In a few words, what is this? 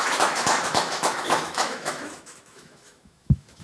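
audience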